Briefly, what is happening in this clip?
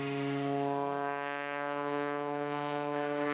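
Single-engine aerobatic propeller plane flying overhead.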